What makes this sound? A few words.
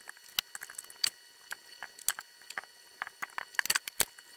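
hand tools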